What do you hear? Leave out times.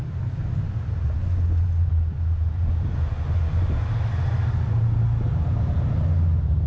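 Wind buffeting the microphone: a loud, steady low rumble.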